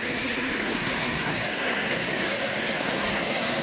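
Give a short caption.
Steady rushing of a waterfall and river rapids, an even noise without breaks.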